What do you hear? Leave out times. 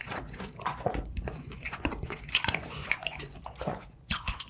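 A person biting and chewing food close to the microphone, a steady run of many small crunches and mouth clicks, mouthful after mouthful.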